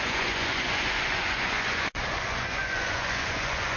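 Steady rushing noise of rain and floodwater on a street, with cars driving through the water. The sound cuts out for an instant about two seconds in.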